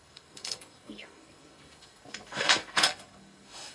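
Light metallic clicks and scraping of the needles of a double-bed knitting machine and a hand transfer tool as stitches are lifted and moved by hand. The loudest is a short clatter about two and a half to three seconds in.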